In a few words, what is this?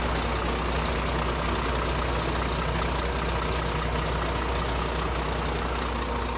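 truck engine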